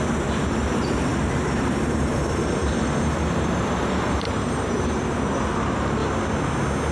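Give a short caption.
Distant UH-60 Black Hawk helicopter in flight: a steady, low rotor-blade beat with an engine drone.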